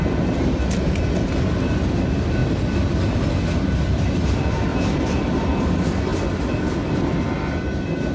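Freight cars of a mixed freight train rolling past close by: a steady loud rumble of steel wheels on the rails, with thin high ringing tones over it and a few sharp clicks about half a second in. The rumble eases slightly near the end.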